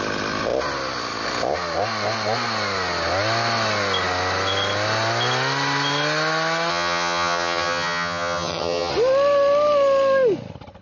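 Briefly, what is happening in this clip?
Stihl Farm Boss two-stroke chainsaw running, its engine speed falling and rising several times as the throttle is worked.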